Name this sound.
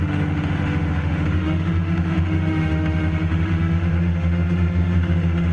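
quadcopter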